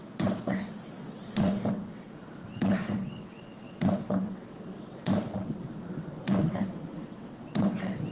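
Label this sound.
sledgehammer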